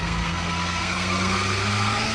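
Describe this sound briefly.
Porsche 991.2 GT3 Cup car's 4.0-litre flat-six heard from inside the cockpit.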